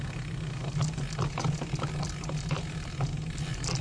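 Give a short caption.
A loaded touring bicycle rattling and clicking as it is handled and moved off, over a steady low hum.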